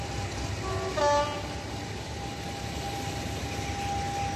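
Class 50 diesel locomotive pulling away under power, its English Electric 16-cylinder engine running with a low rumble and a steady whine over it. About a second in, a short two-tone horn blast sounds, the loudest moment.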